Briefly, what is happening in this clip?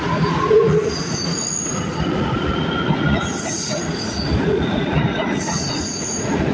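New York City subway train running past the platform at speed: a steady rumble of steel wheels on the rails.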